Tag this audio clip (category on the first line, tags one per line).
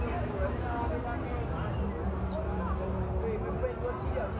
Soundscapes > Urban
ambience
cityscape
fieldrecording
temple
vietnam